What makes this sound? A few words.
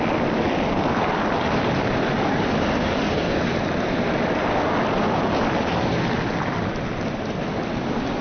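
car traffic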